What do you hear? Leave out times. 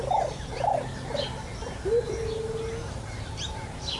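Birds calling.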